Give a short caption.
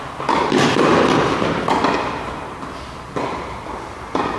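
Tennis balls struck by racquets and bouncing on an indoor court, an irregular series of sharp hits, each echoing in the large hall.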